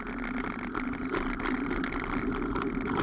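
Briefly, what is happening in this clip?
Mountain bike ridden along a trail: steady rolling and rushing noise with frequent clicks and rattles as the bike goes over bumps.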